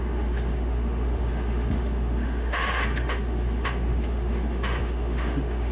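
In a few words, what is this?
food handling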